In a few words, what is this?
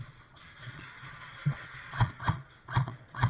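knocks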